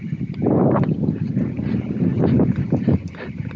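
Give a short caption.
Mountain bike ridden fast down a dry grass and dirt track.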